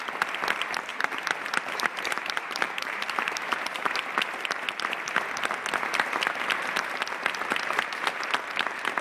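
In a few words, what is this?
applause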